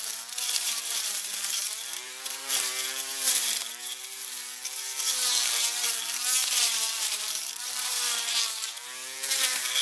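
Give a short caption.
Portable battery-powered electric grass cutter running, its motor whining with its pitch dipping and recovering over and over as it cuts grass.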